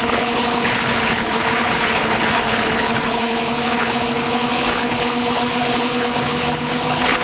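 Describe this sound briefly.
DJI Phantom 2 quadcopter's electric motors and propellers whining as a steady pitched hum, with wind rushing on the microphone.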